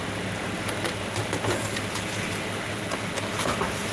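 A steady low hum with a few short knocks and clicks from handling a foiled sea-glass piece on a metal tray: two close together about one and a half seconds in, and another near the end as the piece is set down on the tray.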